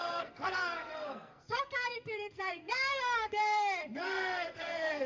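A woman shouting into a microphone, her voice amplified through horn loudspeakers in a run of short, high-pitched calls, each half a second to a second long.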